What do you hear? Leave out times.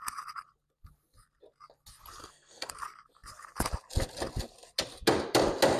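Sharp knocks on steel as the tabs holding the rear bumper's bolts are knocked out.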